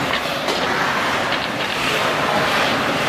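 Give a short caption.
Ice rink ambience.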